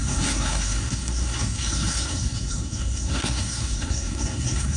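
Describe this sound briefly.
Short groups of sharp clicks and taps.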